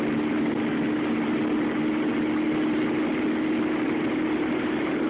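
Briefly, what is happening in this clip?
Škoda 120 L's rear-mounted four-cylinder engine running at a steady pitch while the car drives at speed, heard inside the cabin over loud wind and road noise.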